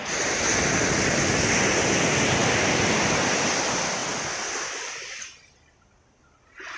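Sea waves breaking and washing up a gravel beach in a long surging hiss that swells, peaks and fades, then drops away abruptly about five seconds in before the next surge begins near the end.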